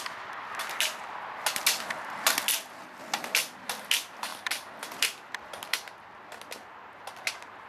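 Inline slalom skater running the gates on asphalt: irregular sharp clacks, a couple a second, as the flexible plastic gate poles are knocked aside and the ski poles strike the road, over the steady rolling of the skate wheels. The clacks are louder in the first half.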